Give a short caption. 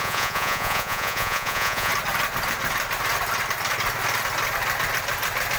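Petrol tamping rammer (jumping jack compactor) running and pounding gravel soil with a steady, fast hammering. The uploader says the machine is running abnormally and not compacting properly.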